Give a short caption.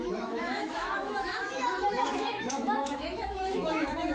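A roomful of children talking and calling out at once, many voices overlapping into a steady hubbub.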